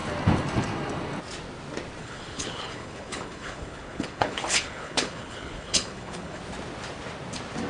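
A glass shop door being pulled shut, with two sharp knocks from its frame and latch in the first second. Then quieter outdoor ambience with scattered small clicks and a couple of brief, faint bird chirps.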